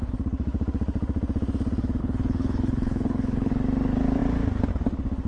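Yamaha XT660R's single-cylinder four-stroke engine running through a LeoVince exhaust, a rapid steady pulse at low to middling revs. The revs climb a little, then dip briefly near the end.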